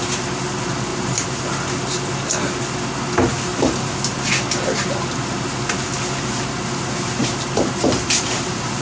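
Gloved hands working wet fiberglass strips into a fiberglass gas tank half and handling tools: scattered light knocks and clicks, with two pairs of louder short squeaks falling in pitch about 3.5 and 7.5 seconds in, over a steady low hum.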